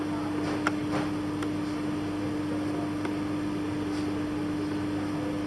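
Steady machine hum with a constant low tone, and a few faint clicks over it.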